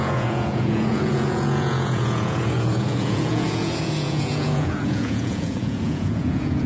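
Several winged sprint car engines running loud and steady at racing speed around a dirt oval, with cars passing close by in the second half.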